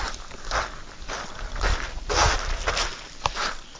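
Footsteps on gravelly dirt, a steady walking pace of about two steps a second, over a low rumble.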